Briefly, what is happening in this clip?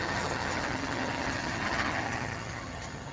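Massey Ferguson 6480 tractor's diesel engine running steadily under load while its Lely Terra 600-45 power harrow works peat soil.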